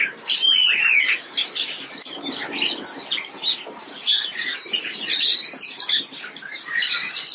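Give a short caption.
Many small songbirds chirping and twittering without a break, a dense chatter of short high notes, with a faint low rumble swelling now and then underneath.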